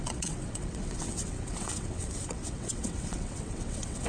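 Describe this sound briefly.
Scattered small clicks and light taps of hand work on a motorcycle wheel hub, as the dust cover over the wheel bearing's seal is taken off to reach the bearing grease.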